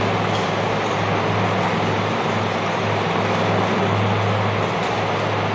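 Steady low hum over an even hiss of background noise, with no speech.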